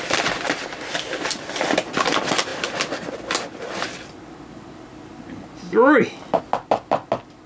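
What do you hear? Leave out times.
A metal measuring cup scooping flour out of a paper flour bag and tipping it into a plastic tub.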